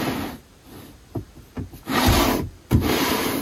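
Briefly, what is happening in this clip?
Plastic display packaging of a toy figure set rubbing and scraping on a tabletop as it is turned by hand, in about six short bursts of rustling with a few light clicks and taps between them.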